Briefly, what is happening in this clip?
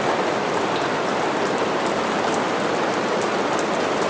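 Light, gentle rain falling steadily: an even hiss of rain with scattered small drop ticks.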